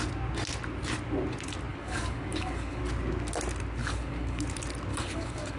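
Slime being squeezed and worked by hand, giving irregular sharp crackles and clicking pops.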